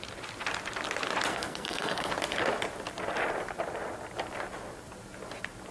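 A large sheet of thin Kitakata paper rustling and crackling as it is handled and lifted with both hands, swelling to a dense crackle about one and a half seconds in, then fading to a few scattered crinkles.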